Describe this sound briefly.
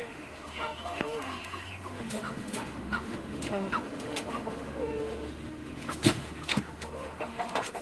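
Chickens clucking.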